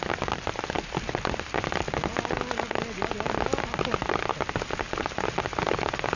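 Rain falling hard, with a dense, uneven stream of drops striking close by.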